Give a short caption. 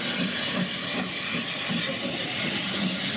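Small 0-4-0 saddle tank steam locomotive moving slowly with its train: a steady hiss of steam over a soft, regular low beat.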